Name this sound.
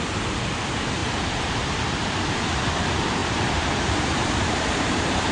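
waterfall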